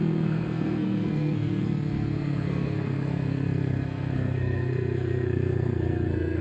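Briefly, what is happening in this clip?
Kawasaki Ninja 250 Fi's parallel-twin engine running under way, its note rising and falling with the throttle, with a couple of sudden drops and jumps in pitch as the rider changes gear.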